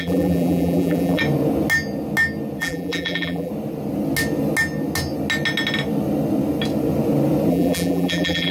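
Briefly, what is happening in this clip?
Hand hammer striking red-hot file steel on an anvil, partly over the horn, to draw out and radius the bar. It comes in runs of quick blows with short pauses, each blow ringing.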